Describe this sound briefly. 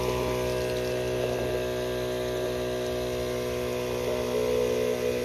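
Electric 12 V diaphragm pump of a Firman FKS16 battery knapsack sprayer running with a steady hum, pushing water out through the spray wand, now powered by a newly fitted battery.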